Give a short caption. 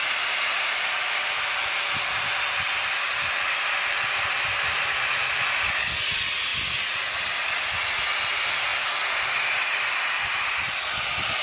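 Electric angle grinder with a sanding disc running steadily while sanding epoxied plywood chines smooth.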